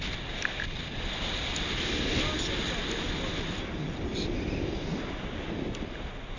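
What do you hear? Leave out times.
Wind rushing over the camera microphone in flight under a tandem paraglider, a steady low rush that swells and eases.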